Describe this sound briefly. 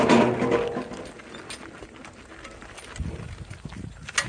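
A donkey-drawn wagon rolling along a gravel road, with a scatter of small clicks and rattles from the wagon, its load and the hooves.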